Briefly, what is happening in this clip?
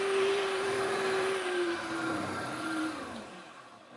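Electric drill boring into a Defiant deadbolt, heard through the closed door: a steady motor whine.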